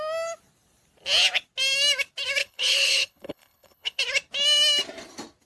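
Indian ringneck parakeet talking: several short bursts of mimicked word-like syllables in a high, squeaky, nasal voice, some sliding upward in pitch, with brief pauses between them.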